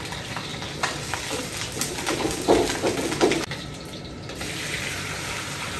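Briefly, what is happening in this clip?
Fish sizzling in lard in a wok while a spatula stirs it, knocking and scraping against the pan.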